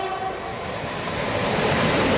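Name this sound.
freight train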